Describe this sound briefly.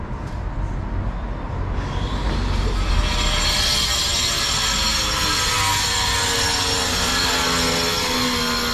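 Street traffic with a loud vehicle passing close by.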